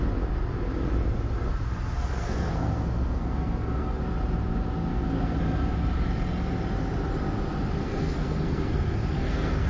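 Truck engine running steadily while the truck is driven, heard inside the cab with road noise; the sound cuts out for an instant about nine and a half seconds in.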